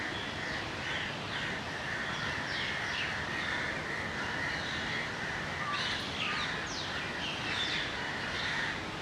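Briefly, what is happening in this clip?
Birds chirping and calling in the trees, many short calls overlapping throughout over a steady background hiss.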